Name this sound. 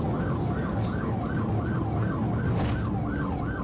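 police siren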